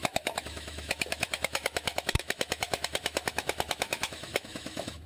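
Airsoft gun firing on full auto: a rapid, even stream of shots, about ten a second, lasting nearly five seconds, with one louder knock about two seconds in.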